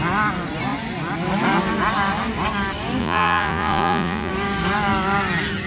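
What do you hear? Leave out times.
Several small two-stroke motocross bikes of the 65cc youth class revving hard around a dirt track. The engine notes rise and fall again and again as the riders accelerate and shift.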